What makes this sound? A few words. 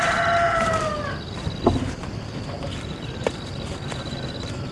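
rooster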